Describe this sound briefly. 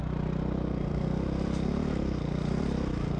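Engine of an off-road vehicle running steadily under way on a gravel trail, heard from a camera mounted on the vehicle.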